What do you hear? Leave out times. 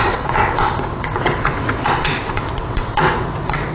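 Light metallic clicks and taps at uneven intervals from a wrench and Allen key working the bolts and nuts of the trike frame's centre joint as they are tightened.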